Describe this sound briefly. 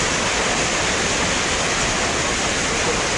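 Steady rain falling.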